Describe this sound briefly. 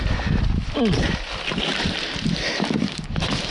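Scuffs and clacks of beach pebbles and boulders underfoot.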